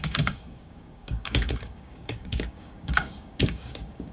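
Computer keyboard being typed on: short runs of key clicks with brief pauses between them.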